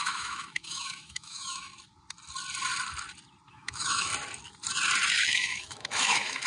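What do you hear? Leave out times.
RC 6x4 military truck driving over loose gravel in several spurts.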